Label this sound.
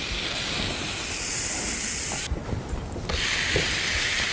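frying food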